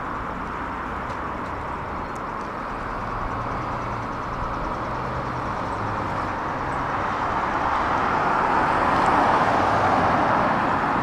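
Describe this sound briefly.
Road traffic on a city street.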